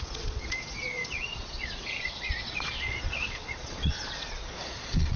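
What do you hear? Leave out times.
Birds chirping and singing in short rising and falling calls over a low buffeting rumble on the microphone.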